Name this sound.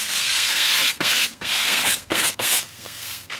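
broom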